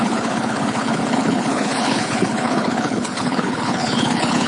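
Motorcycle engine running at a steady speed while riding.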